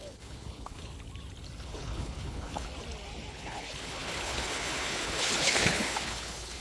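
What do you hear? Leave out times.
Small waves washing up a pebbly, shelly shoreline.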